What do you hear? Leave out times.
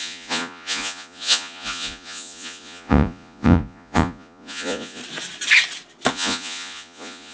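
Cardboard boxes and packing wrap being handled and pulled apart: irregular rustling, crinkling and tearing, broken by a few sharp knocks as boxes and parts are set down on the table.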